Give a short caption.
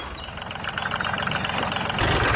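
Heavy diesel engine running.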